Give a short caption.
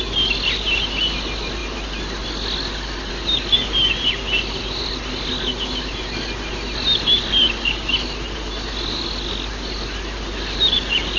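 Night chorus of small calling animals.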